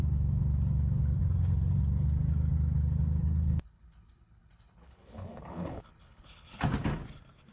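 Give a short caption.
Chevrolet Corvair's air-cooled flat-six running steadily, heard from inside the car.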